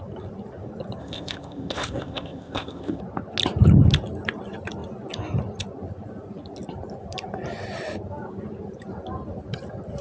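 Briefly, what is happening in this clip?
Close-miked wet chewing and lip-smacking of fish curry and rice eaten by hand, with squelching as fingers mix rice into the gravy.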